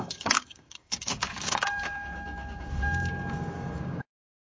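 Keys jangling and clicking in a car door lock. Then a car engine starts and runs at a fast idle, with a steady high tone over it, until the sound cuts off suddenly.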